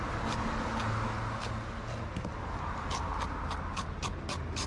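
Knife chopping vegetables on a cutting board: a steady run of sharp strikes, about three a second, with a brief pause about halfway through. A steady low engine-like rumble runs underneath.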